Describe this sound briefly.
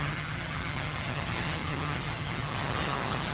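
Boeing C-17 Globemaster III's four turbofan engines running with a steady, heavy jet noise as the transport comes in low and touches down on a dirt strip.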